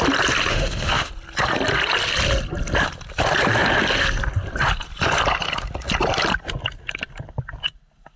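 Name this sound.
water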